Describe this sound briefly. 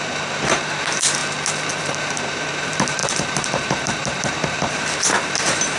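Bengal kitten's paws and claws on a bedspread as it pounces and hops about in play.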